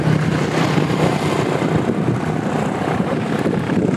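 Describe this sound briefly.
Low, steady engine drone with wind on the microphone.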